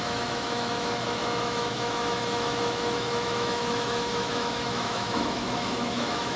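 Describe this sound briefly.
Landis 24-inch by 72-inch plain cylindrical grinder running with no work between centres: a steady mechanical hum and whine from its motors and spindles.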